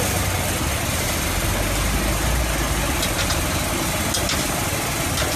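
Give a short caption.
A steady low engine-like rumble.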